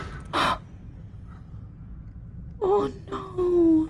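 A short sharp gasp about half a second in, then near the end a drawn-out wailing cry that falls in pitch, from the film's soundtrack as a character reacts to gunfire.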